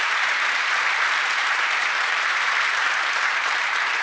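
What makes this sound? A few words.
applause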